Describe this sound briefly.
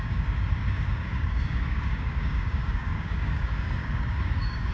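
BNSF mixed freight train's cars rolling past: a steady rumble of wheels on rail, with faint scattered ticks.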